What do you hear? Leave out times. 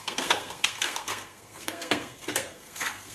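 A corded hot razor and comb drawn through wet hair: a series of short, irregular scraping strokes.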